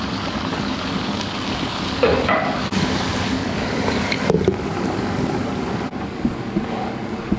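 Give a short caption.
Dry white wine sizzling and hissing in a hot frying pan of mussels, garlic and onion.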